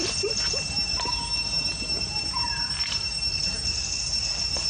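Steady, high-pitched insect drone, with a few short squeaks in the first half second and brief faint chirps later on.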